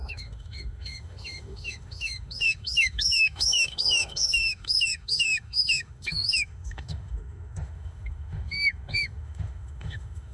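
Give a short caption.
Hawk-eagle calling.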